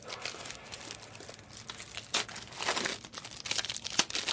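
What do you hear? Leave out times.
Wrappers of 2023-24 Panini Select basketball card packs being torn open and crinkled by hand: irregular rustling crackles that come and go in spurts.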